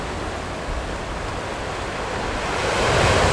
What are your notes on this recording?
Sound of the waves, At the seaside, Standing on the embankment, Traffic Sound, Zoom H6 XY +Rode NT4